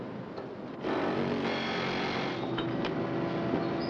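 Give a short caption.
Factory machinery running.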